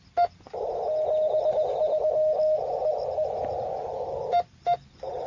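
Morse code (CW) from a Yaesu FT-817 transceiver. The last few keyed dits of the sending station's own sidetone come first. About half a second in, the receiver's narrow-filtered band of hiss starts, with a fainter Morse reply at a slightly lower pitch, and two short dits are keyed near the end.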